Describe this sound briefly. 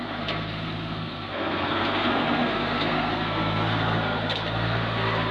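Engine of a bamboo-loaded REO 6x6 truck running hard under load as it climbs a steep off-road track.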